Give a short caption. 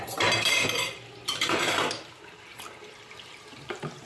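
Dishes being washed by hand under a running tap in a stainless-steel sink.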